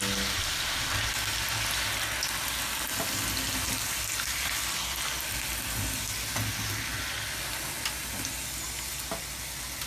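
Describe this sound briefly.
Corn fries deep-frying in hot oil in a pan: a steady sizzle with scattered small pops. The sizzle slowly dies down as the bubbling in the oil subsides.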